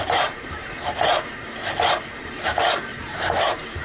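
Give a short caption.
Chef's knife cutting on a wooden cutting board, each stroke ending in a knock of the blade on the wood.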